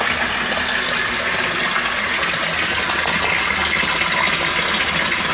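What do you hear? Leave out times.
Steady rush of water running into a concrete fry tank.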